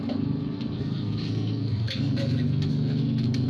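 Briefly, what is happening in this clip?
A motor engine running steadily close by, its pitch shifting a few times, with sharp clinks of metal utensils against pans over it.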